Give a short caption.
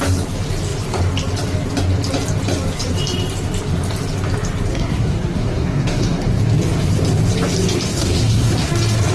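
Hot oil sizzling steadily around a breaded sweet corn cutlet shallow-frying in an aluminium kadai. A steel ladle taps and scrapes against the pan now and then.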